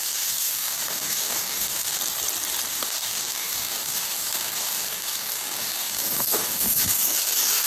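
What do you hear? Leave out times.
Beef burger patty sizzling steadily in hot fat in a cast-iron skillet, with a few short knocks of utensils against the pan.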